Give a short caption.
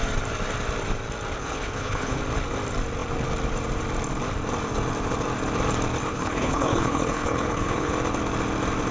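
Trail motorcycle engines running on a dirt lane.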